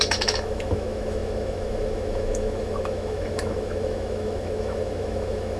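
Plastic screw cap of a small water bottle twisted open: a quick run of sharp clicks in the first half-second as the tamper ring snaps. A few faint taps follow over a steady low hum.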